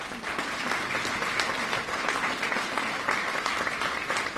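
Conference audience applauding: steady, dense clapping from many hands that starts suddenly as the talk ends.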